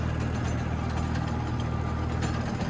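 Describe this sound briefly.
Tractor diesel engine running steadily, heard from the driver's seat.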